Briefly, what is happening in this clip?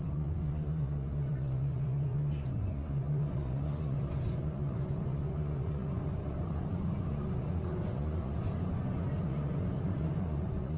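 City bus running along the road, heard from inside the cabin: a steady low drone with a few sharp clicks and rattles.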